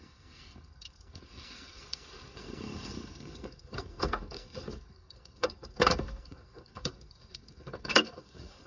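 Handling noise: rustling with a handful of sharp clicks and knocks, the loudest about five and a half seconds in.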